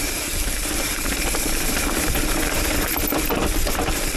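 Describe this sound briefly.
Hardtail mountain bike rolling fast down a rocky dirt trail: tyres rumbling over gravel, with rattles and knocks from the bike and wind on the microphone.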